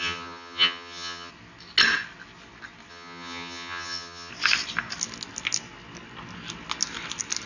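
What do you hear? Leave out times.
Metal parts of an angle grinder's gear head clicking and knocking as they are handled.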